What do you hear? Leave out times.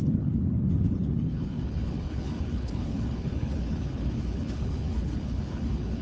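Airliner cabin noise inside an Airbus A350-941: a steady low rumble of engines and rushing air.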